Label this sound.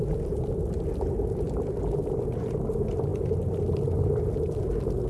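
underwater ambience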